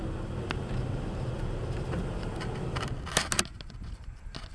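Steady low rumble aboard a small electric boat under way, with a faint steady hum that fades about three seconds in. A few sharp clicks come around three and a half seconds in, after which the rumble eases off.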